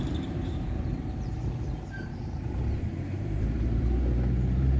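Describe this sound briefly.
Car engine and tyre noise heard from inside the cabin while driving slowly. It is a steady low drone that shifts in level and pitch several times as the car speeds up and slows.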